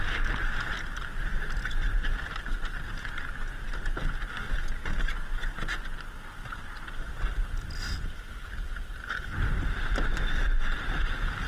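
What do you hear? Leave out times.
Water rushing and slapping along an RS100 sailing dinghy's hull as it sails, with wind on the camera microphone.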